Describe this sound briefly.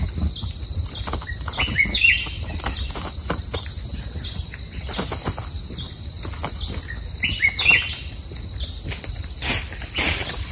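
High, steady insect drone over a forest, with scattered light taps and flutters from a bulbul beating its wings against a hanging wire trap cage.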